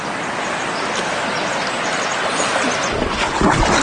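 Steady rush of flowing river water. About three seconds in it gives way to louder, closer splashing and knocking, with a brief voice near the end.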